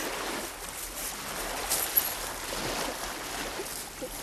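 Sea water lapping and washing at a shoreline, a steady noisy wash, with one sharp click about two seconds in.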